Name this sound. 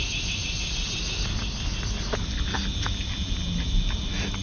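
dog eating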